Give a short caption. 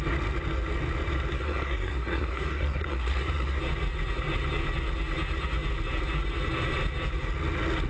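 Steady wind rumble on the microphone of a camera mounted on a moving road bike's handlebars, mixed with tyre and road noise.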